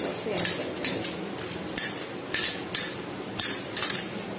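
A metal spoon clinking against a small cup as mixed sauce is scraped and tapped out of it into the wok: a run of sharp clinks, irregular, roughly two a second.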